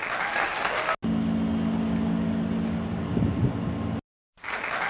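Steady low mechanical hum inside a railway passenger car, with a rushing noise in the first second and again near the end. The sound cuts out abruptly about a second in and again after about four seconds.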